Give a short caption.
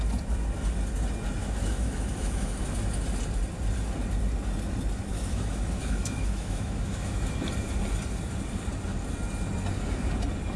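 Freight cars of a manifest train rolling steadily past a grade crossing: a continuous heavy rumble of wheels on rail.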